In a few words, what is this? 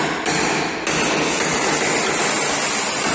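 hammer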